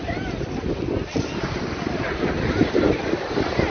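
Wind buffeting the microphone in uneven, low rumbling gusts, with faint voices of people talking in the background.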